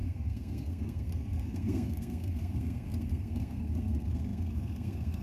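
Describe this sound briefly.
410 sprint cars' V8 engines running at low revs, a loud, steady deep rumble.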